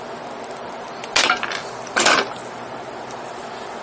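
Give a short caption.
Hand cutters snipping off the stripped end of RG213 coax: a couple of light clicks.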